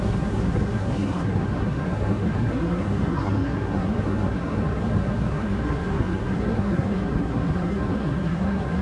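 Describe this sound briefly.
Steady low rumble of a vehicle running, heard from inside it.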